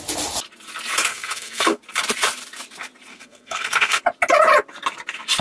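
Gift wrapping paper crackling and tearing in quick irregular snaps as a present is unwrapped by hand.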